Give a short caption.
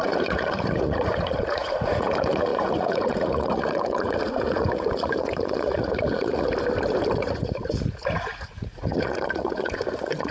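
Water heard from under the surface of a swimming pool through a waterproof action camera's microphone.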